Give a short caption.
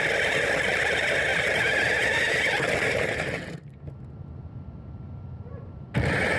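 Battery-powered toy car's electric drive motors and gearboxes running loudly as it drives on gravel.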